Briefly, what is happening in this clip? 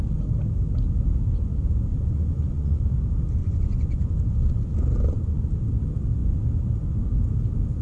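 A steady low rumble throughout, with faint clucking calls from quail a few times.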